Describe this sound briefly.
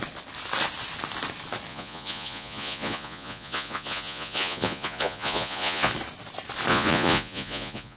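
Plastic packaging crinkling and tearing as a wrapped parcel is pulled open by hand, in irregular crackles.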